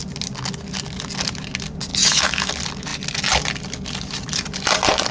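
Foil Pokémon booster pack wrapper crinkling in the hands as it is torn open, with a louder stretch of tearing about two seconds in and a sharp rip near the end.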